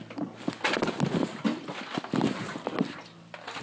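Knocks and clunks as an old Suzuki DR125 dirt bike with stiff, seized wheels is shoved and dragged. The sharpest knock comes about a second in and another near three seconds.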